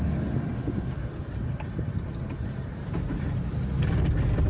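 Toyota Land Cruiser pickup driving slowly, its engine and road noise heard from inside the cab as a steady low rumble that grows louder about four seconds in.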